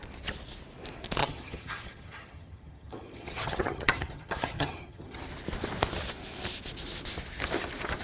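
Sheets of paper rustling and crackling as they are handled and leafed through, in a string of short, irregular rustles that get busier after about three seconds.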